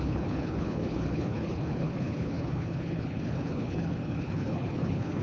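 Steady mechanical drone of a heavy overhead workshop crane carrying a locomotive body, with a low hum that settles into a steady tone about two seconds in.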